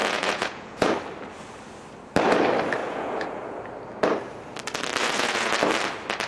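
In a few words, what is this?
firework cake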